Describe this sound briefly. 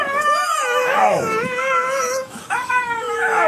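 Husky howling.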